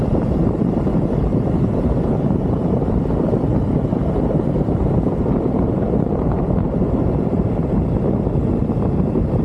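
Triumph Tiger motorcycle under way at a steady speed: a constant rumble of engine and wind on the microphone, with no gear changes or revving.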